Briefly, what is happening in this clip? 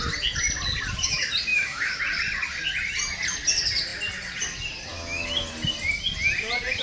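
Several white-rumped shamas (murai batu) singing at once: dense, overlapping runs of rapid whistles and chirps.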